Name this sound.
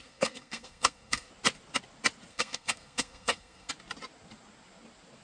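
chopping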